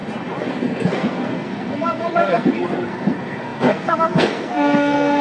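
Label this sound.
train horn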